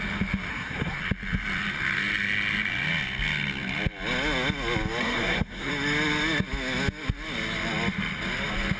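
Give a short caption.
Motocross dirt bike engine revving up and down hard as it is raced over the track, heard close from the rider's on-board camera, with frequent short sharp knocks throughout.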